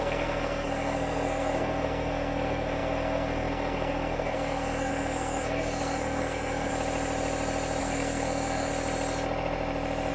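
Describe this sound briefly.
A John Deere 1025R compact tractor's three-cylinder diesel engine running steadily at a fixed speed.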